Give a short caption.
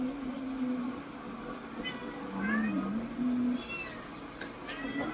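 Cats meowing over and over at feeding time: long, low, drawn-out meows with shorter, higher meows in between.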